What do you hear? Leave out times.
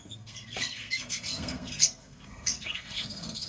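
Several lovebirds chirping: a rapid, busy run of short, high twittering chirps.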